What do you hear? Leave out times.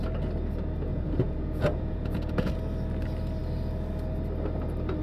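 Kioti DK6010 tractor's diesel engine running steadily while powering its KB2485 backhoe, with a hydraulic whine that comes and goes as the controls are worked.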